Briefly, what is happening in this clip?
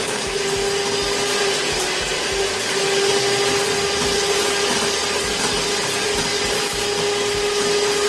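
Handheld electric mixer running steadily with its beaters whisking a liquid milkshake mixture in a glass bowl.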